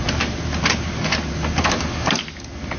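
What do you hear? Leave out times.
Hand nut driver with a 9/32 bit turning a small bolt out from under a truck's front bumper cover: a string of sharp, irregular clicks and taps over a steady low hum.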